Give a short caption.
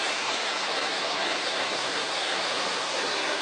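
Jet airliner engines running steadily: an even hiss with a thin, high, steady whine over it, holding at one level without rising or falling.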